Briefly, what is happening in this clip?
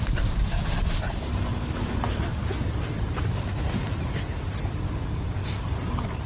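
Standard dachshund running through grass, its paws patting and brushing the grass in quick, irregular steps.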